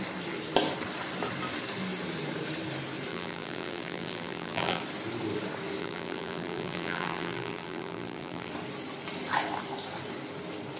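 Chilli-chicken gravy bubbling and sizzling in a kadai while the fried chicken pieces are stirred in, a spatula knocking and scraping against the pan several times.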